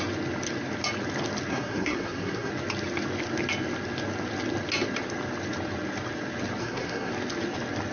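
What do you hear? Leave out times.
Meat curry simmering and sizzling steadily in a pot, with scattered clicks and knocks of a spatula stirring it against the pot's sides.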